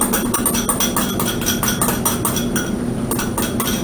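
A utensil scraping and tapping against a small glass bowl, a quick run of ticks several times a second with a brief pause about three seconds in, as melted coconut oil is scraped out into the mixing bowl.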